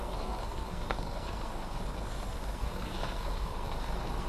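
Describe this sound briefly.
Steady cabin noise of a car moving slowly in traffic, recorded by a dash cam: a low engine and road rumble with a few faint, scattered clicks.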